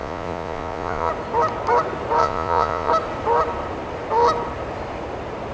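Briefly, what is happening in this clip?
Waterfowl honking.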